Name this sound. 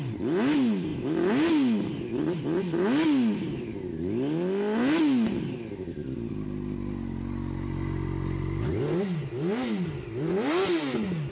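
motorcycle engine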